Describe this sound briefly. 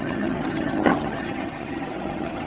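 Electric butter churn running: its motor hums steadily while the stainless steel drum churns diluted yogurt with ice water into butter.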